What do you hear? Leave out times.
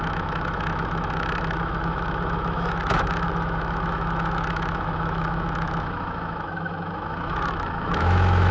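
Honda Interceptor 700's V4 engine idling steadily while stopped.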